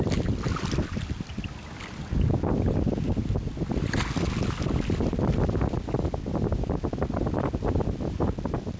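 Wind buffeting the microphone in gusts, over small waves lapping in shallow water on a pebbly shore. The gusts ease briefly about one and a half seconds in, then pick up again.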